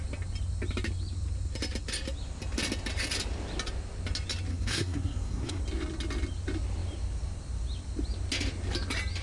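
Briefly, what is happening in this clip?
Scattered clicks, taps and light clinks of small camp utensils and a metal mug being handled at a table, over a steady low rumble.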